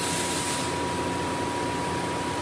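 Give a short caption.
Doosan Puma TT1800SY CNC lathe running a machining cycle, with coolant spraying inside the enclosure: a steady mechanical drone with a constant whine.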